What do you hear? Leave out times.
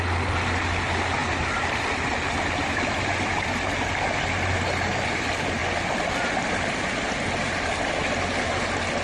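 Creek water running steadily over a small rocky cascade into a pool.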